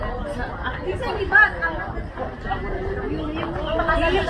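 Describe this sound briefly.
Overlapping chatter of several people's voices, talking and calling out across the field.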